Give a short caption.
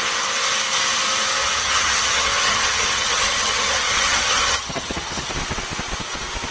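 Large band sawmill ripping a dry teak log into boards: a steady, loud hiss of the blade cutting through the wood.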